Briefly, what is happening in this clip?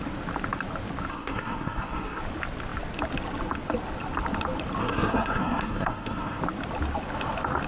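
Underwater ambience on a shallow coral reef, heard through the camera's waterproof housing.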